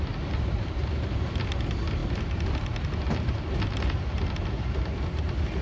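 Keihan Main Line electric train running, heard from the front car: a steady low rumble of wheels on the track with scattered sharp clicks and rattles.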